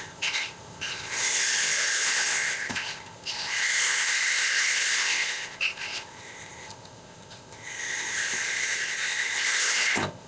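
A 00 gauge 0-6-0 pannier tank model locomotive running back and forth on test track. Its small electric motor and gears whir in four runs of about two seconds each, with clicks and short pauses between as it stops and reverses. The last run cuts off with a knock near the end. The motor is freshly repaired and running better the more it is run.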